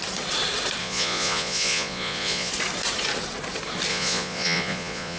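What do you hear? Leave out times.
Paper voting envelopes and ballot papers being handled and counted on a table: scattered rustling and light clicks.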